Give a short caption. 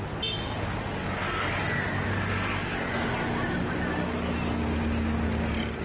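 Road traffic heard from a moving bicycle.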